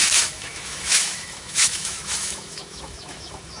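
Three short rustles, most likely leaves and twigs of lime-tree branches brushing past the handheld phone, with faint bird calls in the background in the second half.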